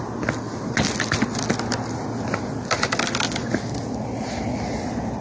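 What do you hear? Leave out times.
Pond ice cracking under a person's weight.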